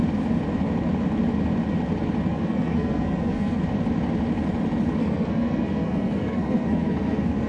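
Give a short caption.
Steady drone inside the rear of a 2011 NABI 416.15 (40-SFW) transit bus, from its Cummins ISL9 diesel engine and ZF Ecolife 6AP-1400B automatic transmission, with no clear change in pitch or level.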